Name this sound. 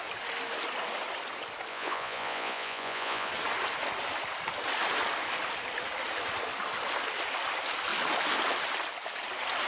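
lake waves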